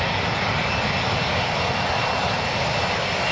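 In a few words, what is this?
jet airliner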